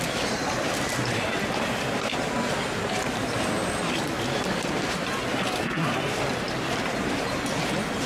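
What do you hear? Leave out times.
A large crowd talking at once, a steady mass of voices, with the shuffling footsteps of the bearers carrying a processional float slowly forward.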